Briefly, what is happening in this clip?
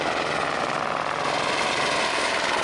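Helibras AS350 B3 helicopter's single turboshaft engine and main rotor passing close by, with a high turbine whine.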